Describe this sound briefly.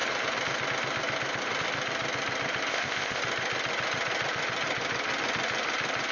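1949 John Deere BW tractor's two-cylinder engine running steadily with an even pulsing beat, running real good.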